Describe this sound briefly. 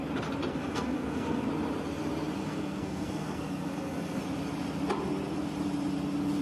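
Steady idling engine drone.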